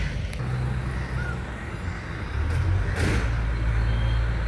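Old MSRTC bus diesel engine idling with a steady low rumble that grows louder about two and a half seconds in. Just after three seconds, a short sharp hiss of air.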